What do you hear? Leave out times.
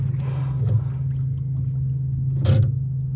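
A steady, low motor hum holding one pitch, with a few sharp clicks.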